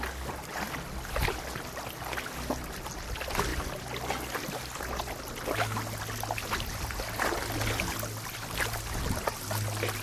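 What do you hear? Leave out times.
Kayak paddles dipping and splashing in calm sea water, with water dripping off the blades, stroke after stroke. Quiet low orchestral strings hold sustained notes underneath.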